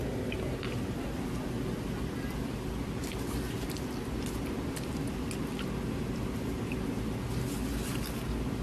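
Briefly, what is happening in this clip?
A plastic fork clicking and scraping in a clear plastic salad bowl, with crunchy bites and chewing, over a steady low background rumble. The clicks are scattered.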